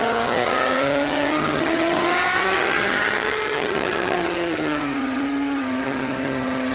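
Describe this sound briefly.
Onboard sound of a racing superbike's engine.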